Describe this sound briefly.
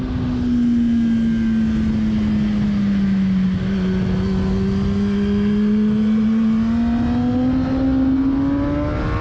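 A racing motorcycle engine running hard.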